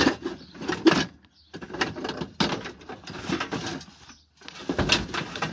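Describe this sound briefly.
Hand tools, cables and metal gear clattering, knocking and scraping against each other as they are pushed aside in a crowded tool store. It comes as a run of irregular clattering bursts with a couple of short pauses.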